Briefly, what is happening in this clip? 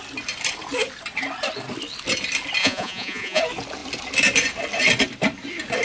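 Rice being washed by hand in a woven plastic sack under a hand-pump spout: water splashing while hands rub and squeeze the wet grains, the sack rustling in a dense run of short scratchy crackles.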